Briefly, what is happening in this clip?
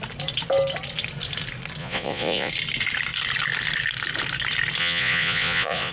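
Hot oil sizzling and hissing in a cast-iron cauldron as wet, oiled flat river stones are set in one by one, with short knocks of stone on the iron. The hiss comes from water left on the freshly washed stones.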